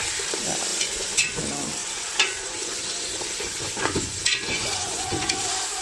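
Pieces of marinated lamb with onion sizzling in hot oil in a metal pot as they are stirred with a spoon. Several sharp clinks and scrapes of the spoon against the pot.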